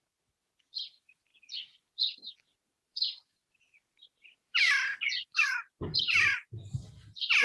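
Birds chirping: a run of short, high chirps, then louder calls that sweep downward in pitch from about four and a half seconds in.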